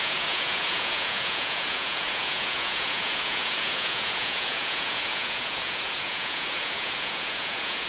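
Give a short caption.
Rain falling on the metal roof of an enclosed steel carport building insulated with closed-cell spray foam, heard from just below the ceiling: a steady, dense hiss, still loud through the foam.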